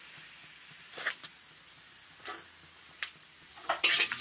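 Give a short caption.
Cumin seeds frying in hot oil in a steel kadai: a few scattered sharp pops.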